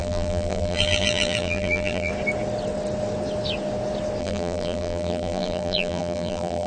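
Birds calling: a short rapid trill about half a second in, then a few thin whistles that fall in pitch. Under them runs a steady electrical hum.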